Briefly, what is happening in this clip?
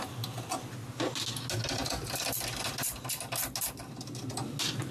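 A screwdriver backing out the screws that hold a TV power supply board to its metal chassis: a fast run of small clicks and rattles with a low hum underneath.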